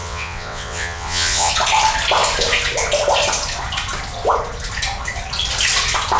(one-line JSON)
{"title": "Kupiškis, Lithuania, in the well", "date": "2015-02-28 14:40:00", "latitude": "55.85", "longitude": "24.97", "altitude": "75", "timezone": "Europe/Vilnius"}